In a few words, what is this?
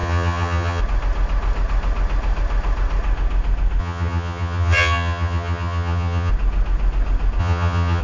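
toy truck horn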